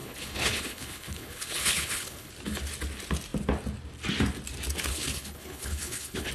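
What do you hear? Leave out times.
Rustling and crinkling of a feather-and-streamer wand toy as it is swished and batted.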